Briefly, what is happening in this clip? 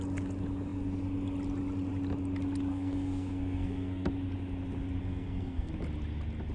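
A motorboat engine running steadily.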